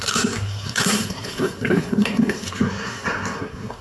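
Irregular light plastic clicks and ticks from a four-pole Speakon speaker cable connector as its housing is screwed tight by hand, with a sharper click about a second in.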